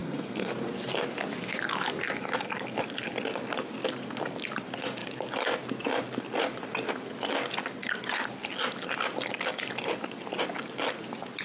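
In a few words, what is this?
chewing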